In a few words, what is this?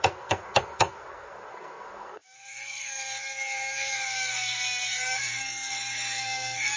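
rotary tool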